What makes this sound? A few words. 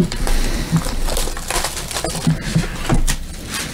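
plastic wrap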